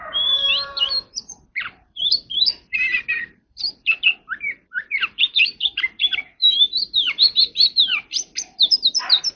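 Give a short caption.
Oriental magpie-robin singing: a quick, varied run of clear whistled and warbled notes.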